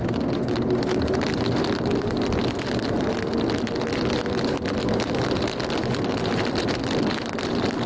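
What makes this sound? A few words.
rain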